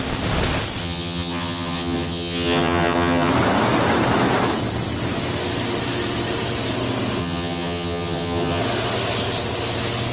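Bystronic BYLAS 3012 laser cutting machine running while cutting stainless steel sheet: a loud, steady high hiss with a low hum beneath. About two and a half seconds in, the high hiss gives way to a broader rush for about two seconds, then comes back.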